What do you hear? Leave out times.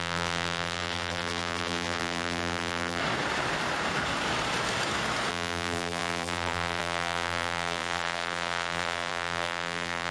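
Steady rattling rumble of an O scale model train camera car rolling over three-rail track: wheels clattering on the rails along with the train's running noise.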